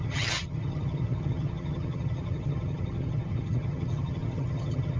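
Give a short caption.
Semi-truck's diesel engine idling steadily, heard from inside the cab.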